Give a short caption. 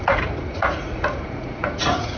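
Wooden spoon stirring a watery tomato sauce in a stainless steel saucepan, with scattered knocks of the spoon against the pan over a faint hiss.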